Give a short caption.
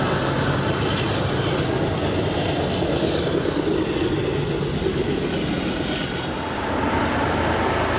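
BNSF intermodal train led by diesel locomotive 6252 approaching and passing, its engines growing louder.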